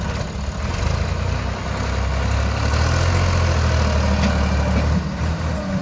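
Massey Ferguson 260 diesel tractor engine revving up under load to pull a trolley heaped with soil, growing louder over the first few seconds and easing off about five seconds in.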